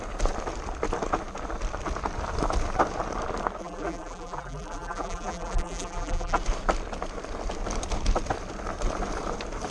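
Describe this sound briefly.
Scott Genius 720 Plus mountain bike riding over rocky trail: a continuous rattle of tyres on stones with frequent small knocks and clatters from the bike, over a low rumble.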